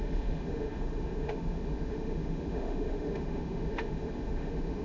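Cabin noise inside an Airbus A340 taxiing: a steady low rumble of the engines and airframe with a steady hum, broken by a few sharp clicks of rattling cabin fittings, the loudest about four seconds in.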